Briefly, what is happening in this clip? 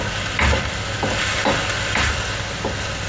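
Chicken and bacon sizzling lightly in a wok while a wooden spatula stir-fries them, its edge knocking and scraping on the metal in irregular sharp clicks.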